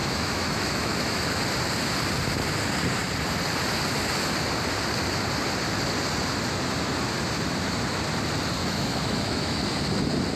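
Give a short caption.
Niagara Falls pouring into the gorge: a loud, steady, dense rush of falling water, with wind buffeting the microphone.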